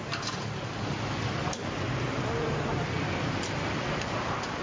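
Steady roadside street noise of passing traffic, with a couple of sharp clicks, one just after the start and another a little under two seconds in.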